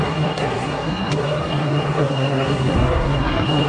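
Steady rumble of a ship under way, with wind noise on a camcorder microphone on deck. A thin, constant high whine runs through it.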